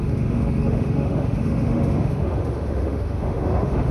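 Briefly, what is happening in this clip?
Motorcycle engine running steadily at road speed, with wind rushing over the microphone.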